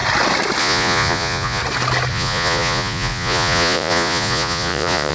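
Water streaming and trickling out of a fishing keepnet as it is hauled up out of the canal, with a low steady hum under it from about a second in.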